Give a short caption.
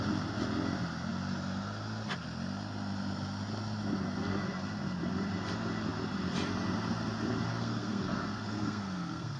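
Polaris Sportsman ATV engine revving hard and unevenly while the quad is stuck deep in mud, the revs rising and falling over and over as the rider tries to drive it out.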